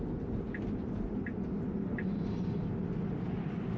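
Tyre and road noise inside a Tesla electric car's cabin as it rolls along, a steady low rumble with no engine note. Three faint, short, high chirps come evenly spaced in the first half.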